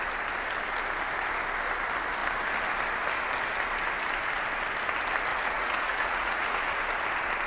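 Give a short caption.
Audience applauding.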